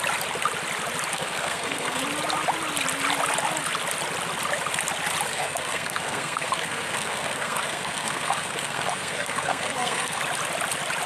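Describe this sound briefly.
A shallow, rocky river flowing steadily over and around stones, a constant rush of water. A few brief sharp sounds stand out over it now and then.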